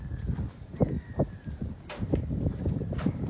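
Footsteps on a marina pontoon: a few sharp knocks about a second in and again near the end, over low wind rumble on the microphone, with faint high bird calls in the first half.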